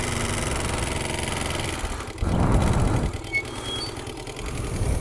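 Small ATV engine running, with a louder surge of engine and rushing noise about two and a half seconds in that lasts just under a second.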